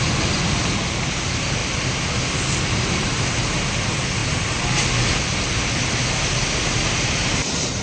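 Diesel intercity coach engine running low and steady as the coach pulls slowly away, over general traffic noise.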